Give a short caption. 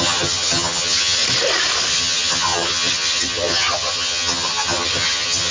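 Cubed potatoes sizzling as they fry in oil and onion-tomato masala, with a metal spoon scraping and knocking against the pan as they are stirred.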